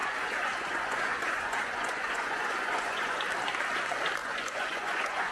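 A large audience applauding, dense and steady throughout.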